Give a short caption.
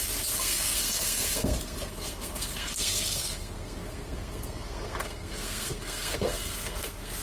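Kitchen faucet running into a stainless steel sink as a cloth is rinsed under it.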